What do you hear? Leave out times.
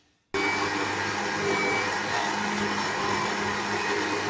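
A few sharp clicks and knocks.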